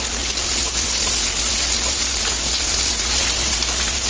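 Steady rain falling on a concrete yard and rooftops, with water streaming off a roof edge.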